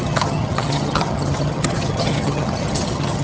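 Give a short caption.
Hooves of a walking thoroughbred racehorse striking pavement.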